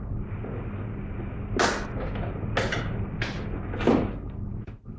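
Flat screwdriver prying at the plastic holding clips of a 2007 Honda Accord's inner fender liner: several short, sharp plastic clicks and scrapes, the loudest about two and four seconds in, over a steady low hum.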